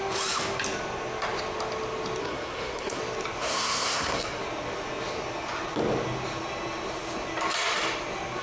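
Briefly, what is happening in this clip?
Cordless drill-driver driving screws into a metal hinge bracket in two short bursts, each a brief whir that speeds up and slows down.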